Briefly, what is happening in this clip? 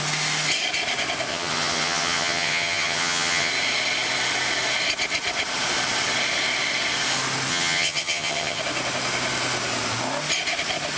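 MINI Cooper S's turbocharged four-cylinder engine under track driving.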